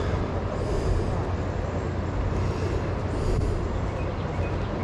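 Steady outdoor rumble of river water and wind on a chest-mounted camera's microphone, with one short knock about three and a half seconds in.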